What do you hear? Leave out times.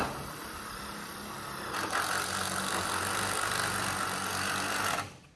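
Power drill driving a roofing screw into metal roof sheeting.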